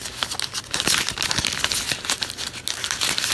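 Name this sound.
plastic bag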